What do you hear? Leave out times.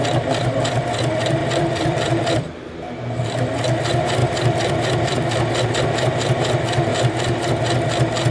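Singer 4423 sewing machine running at a slow, even speed, stitching through Velcro and a patch: a motor hum under a steady rapid rhythm of needle strokes.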